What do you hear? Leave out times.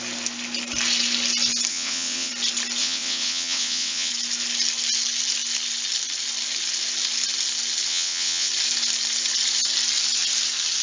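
Cubed round steaks sizzling as they pan-fry in hot oil in a cast-iron skillet.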